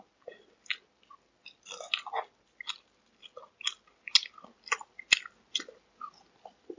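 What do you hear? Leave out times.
Close-miked chewing of crispy McDonald's fried chicken: irregular small crunches and wet mouth sounds.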